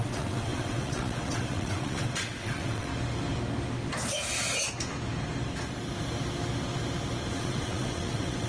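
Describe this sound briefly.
Matsuura MC-550VX CNC vertical mill running through a tool-change cycle, a steady machine hum.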